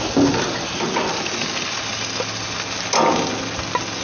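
Bacon-wrapped rhubarb sizzling steadily on a hot grill grate, with a few sharp clinks of metal tongs as pieces are lifted off into a ceramic dish, the loudest about three seconds in.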